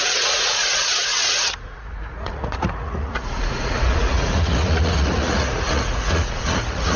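Pressure-washer foam cannon spraying snow foam onto a car wheel with a loud hiss, cutting off suddenly about one and a half seconds in. After a short lull with a few clicks, a low rumbling hum sets in while a wash mitt rubs over the foamed wheel.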